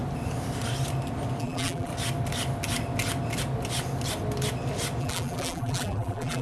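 Green apple being peeled by hand: quick, repeated scraping strokes of the blade stripping off the skin, about three a second.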